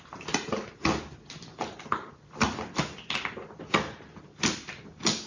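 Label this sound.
slime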